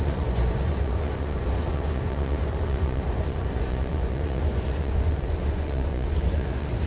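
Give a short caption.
A ferry's engine running with a steady low rumbling drone.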